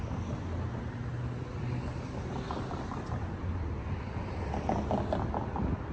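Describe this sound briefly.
Street traffic ambience: a steady rumble of cars idling and passing on a busy city road.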